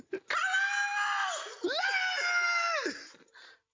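Two long, high-pitched screams from a person's voice, each held for about a second and dropping in pitch as it breaks off.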